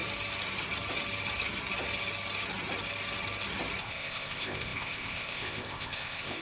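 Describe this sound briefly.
Workshop machinery running with a continuous fast metallic clatter of small sheet-metal screw shells.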